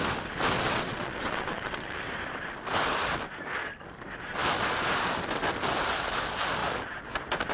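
Wind rushing over the microphone of a Bixler 3 RC glider's onboard camera as the glider flies low and unpowered over the field, swelling and dipping in uneven surges. A few faint ticks come near the end.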